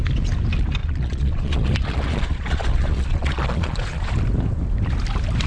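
Wind buffeting the microphone in a steady low rumble, with irregular splashing as a hooked bluefish thrashes at the surface beside a kayak.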